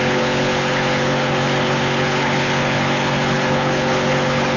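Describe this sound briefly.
Pickup truck engine running hard and steady at high revs as the truck churns through a mud pit.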